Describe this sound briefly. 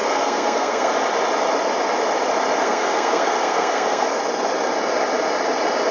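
Bernzomatic propane torch flame burning steadily with a constant rushing noise as it heats a copper pipe fitting to melt lead-free solder into the joint.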